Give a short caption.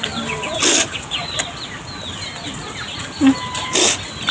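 Domestic chickens clucking, with many short faint falling chirps.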